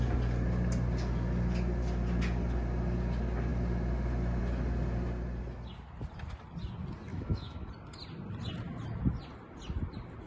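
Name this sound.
air conditioner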